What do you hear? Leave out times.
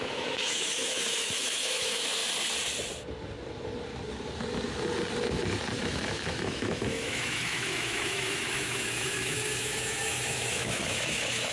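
N gauge model Eurostar running along the layout's track: a steady hissing whir with fine rattling wheel noise.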